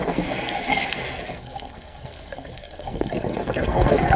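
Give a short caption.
Scuba diver breathing through a regulator.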